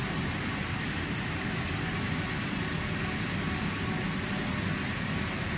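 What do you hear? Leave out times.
Central-impression flexographic printing press running: a steady mechanical hum and whir with a few faint steady tones.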